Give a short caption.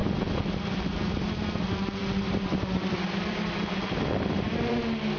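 Quadcopter's electric motors and propellers humming steadily in flight.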